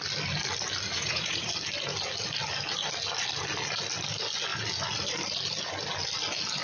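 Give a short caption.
Chicken, tomato and onion sizzling in oil in a wok: a steady frying hiss.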